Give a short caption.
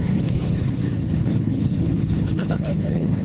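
Crowd chatter in the open air.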